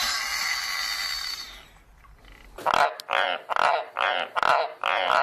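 A horned frog (Pacman frog) screams with its mouth wide open, a harsh, noisy cry lasting about two seconds. About two and a half seconds in, White's tree frogs start calling, a run of short croaks at about two per second.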